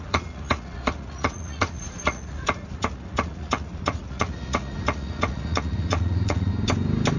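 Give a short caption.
A meat cleaver chopping roasted pork on a thick round wooden chopping block.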